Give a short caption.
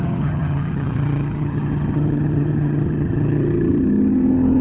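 KTM 690 SMC R's single-cylinder four-stroke engine under way, pitch climbing as it pulls through the revs and falling away when the throttle is shut.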